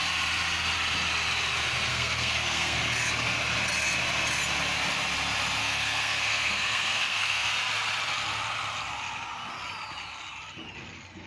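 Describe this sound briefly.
TOTAL angle grinder grinding the edge of a steel plate: a loud steady grinding with uneven rasping where the disc bites.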